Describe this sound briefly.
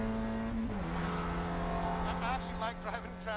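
Spec Miata's four-cylinder engine under hard track driving, heard from inside the cockpit, its note climbing steadily.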